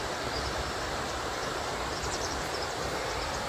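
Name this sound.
stream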